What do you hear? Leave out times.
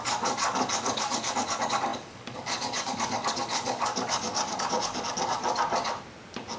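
Coin scraping the latex coating off a scratch-off lottery ticket.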